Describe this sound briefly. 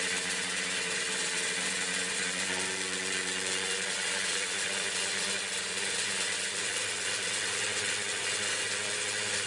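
Suzuki Satria single-cylinder two-stroke engine idling while its carburettor is adjusted, the idle speed drifting gently up and down.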